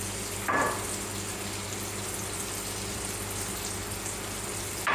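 Croquettes deep-frying in a skillet of hot oil: a steady bubbling sizzle. A short sharp sound cuts in once about a second in, and a louder one comes near the end.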